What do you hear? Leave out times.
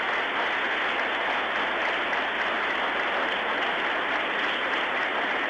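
Sustained applause from a large audience in a hall, steady throughout.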